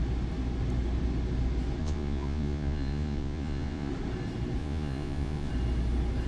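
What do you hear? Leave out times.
Steady low rumble and hum inside a Bombardier MultiLevel commuter rail coach standing at a station platform.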